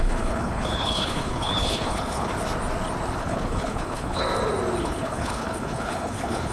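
Two short, high chirps about a second in, then a single call that slides down in pitch about four and a half seconds in, over a steady outdoor hiss and a faint steady hum.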